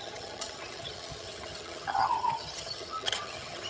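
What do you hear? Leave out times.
Outdoor ambience with a few short bird calls over a steady low drone.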